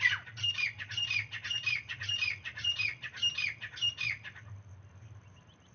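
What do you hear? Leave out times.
Grey francolins calling in three bouts of loud, rapidly repeated shrill notes.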